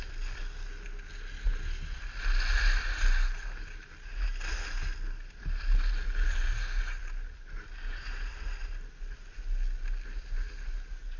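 Wind buffeting a helmet-mounted camera's microphone during a downhill ski run, with skis hissing and scraping over packed snow in surges on the turns.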